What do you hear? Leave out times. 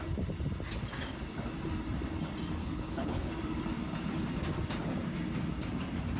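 MaK G 1206 diesel-hydraulic shunting locomotive moving a train of tank wagons.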